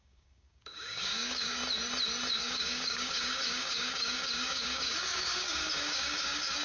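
DEWALT 20V Max cordless grease gun (DCGG571) starting about a second in and running steadily with a regular pulse about three times a second. Its pitch steps up slightly about five and a half seconds in. The gun has just been bled of air and is priming, pushing grease out of the hose end.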